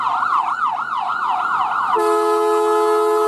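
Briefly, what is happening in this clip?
Emergency vehicle sirens of a responding ambulance and fire department pickup.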